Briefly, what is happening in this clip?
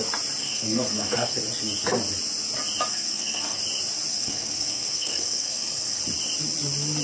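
Night insects, crickets, chirping in a steady high-pitched chorus, with a fainter chirp repeating at an even pace. A few sharp clinks of spoons on bowls come through over it.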